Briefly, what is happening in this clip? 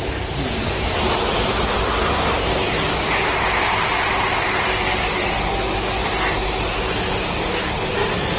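High-pressure washer running, its water jet spraying with a steady hiss over the low drone of its pump motor.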